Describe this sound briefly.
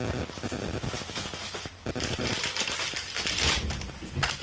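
Thin plastic bags crinkling and rustling while a cardboard box is shifted about.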